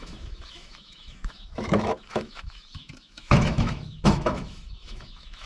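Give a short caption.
Several separate wooden knocks and thumps, with scraping and scuffing between them, as a plank door and pieces of wood are handled.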